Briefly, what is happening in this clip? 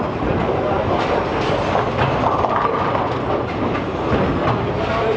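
Bowling alley ambience: bowling balls rolling along the wooden lanes in a steady rumble, with a few short, sharp pin crashes and a murmur of voices behind.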